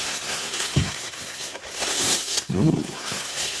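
Thin plastic bag crinkling and rustling as it is handled and pulled off an object.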